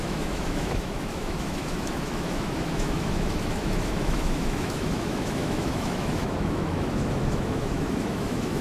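Steady rain with a low rumble of thunder beneath it, swelling slightly about four seconds in.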